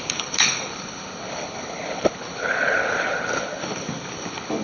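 Scissors snipping through clear Gorilla tape: a few small clicks, then one sharp snip about half a second in. A faint soft hiss follows near the middle, and a few light clicks come near the end.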